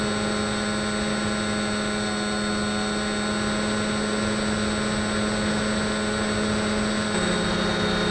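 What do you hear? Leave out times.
RC model plane's motor and propeller whining steadily, heard from the camera on the plane with air rushing past.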